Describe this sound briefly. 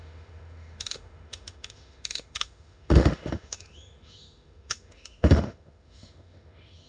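Hand ratchet crimper clicking shut on a bootlace ferrule.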